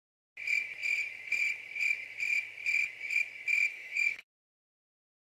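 Cricket chirping: a high, even chirp repeated about twice a second for nearly four seconds, then cut off suddenly.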